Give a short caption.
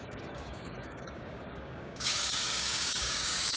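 Compressed air hissing steadily through a GoJak Air pneumatic vehicle jack as it is operated.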